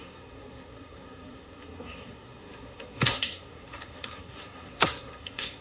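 Spoon scooping seeds out of a halved butternut squash: a low steady hum with two sharp knocks of the spoon, about three and four and a half seconds in, and a few fainter ticks.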